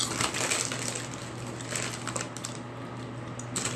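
Handling noise from fingers tapping and brushing on the phone that is recording, close to its microphone. A rustling burst comes just after the start and another near the end, with a few sharp clicks in between, over a steady low hum.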